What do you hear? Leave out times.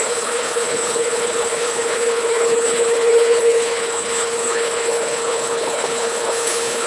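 Industrial VAS universal mixer running with a steady hum and hiss while mixed powder discharges from its outlet pipe.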